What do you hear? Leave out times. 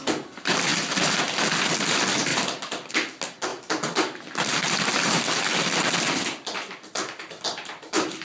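A group of young children tap dancing in tap shoes on a wooden floor.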